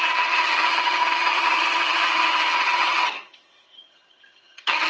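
Stegodon 3000 lb electric winch motor running steadily, reeling its rope back in under remote control. It stops about three and a half seconds in, then runs again briefly near the end.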